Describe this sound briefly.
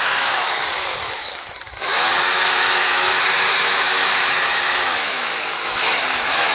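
Makita HR2470T 780-watt SDS-plus rotary hammer drilling with an extra-long masonry bit into old render on a stone wall.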